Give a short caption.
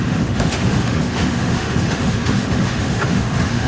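Jaw rock crusher running under load, giving a steady heavy rumble from its drive and spinning flywheels.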